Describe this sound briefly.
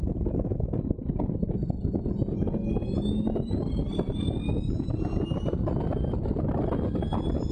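Allard J2's V8 at racing speed, heard from the open cockpit under heavy wind noise on the microphone.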